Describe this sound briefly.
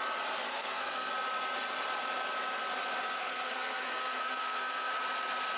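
Hair dryer blowing steadily: a loud rush of air with a steady high whine from its motor.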